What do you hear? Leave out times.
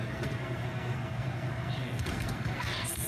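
Room tone of a gymnasium.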